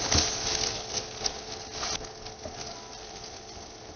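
Chicken and potato cutlets shallow-frying in mustard oil in a non-stick pan: a soft sizzle with scattered crackles and pops, slowly dying down.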